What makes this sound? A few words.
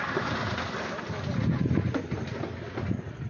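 speech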